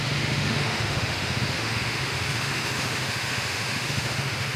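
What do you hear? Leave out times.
Motorcycle engine running with a steady low hum, under the even rushing hiss of floodwater pouring over the edge of the road.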